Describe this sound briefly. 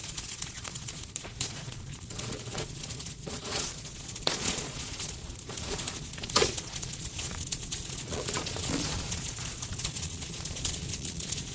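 Dry leaves crackling as they burn in a small leaf fire, mixed with the crinkle of dry leaves being handled.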